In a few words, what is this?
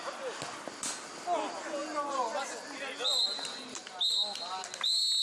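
whistle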